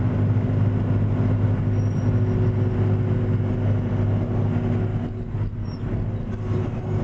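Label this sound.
tractor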